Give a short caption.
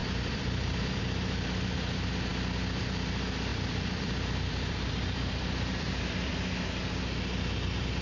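Small propeller airplane's engine and propeller droning steadily, heard from inside the cockpit.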